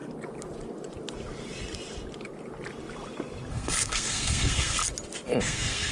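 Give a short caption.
Okuma Epixor spinning reel being wound in on a hooked fish, with faint irregular ticking from the reel.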